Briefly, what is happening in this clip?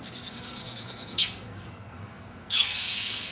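Northern mockingbird scolding a stalking cat.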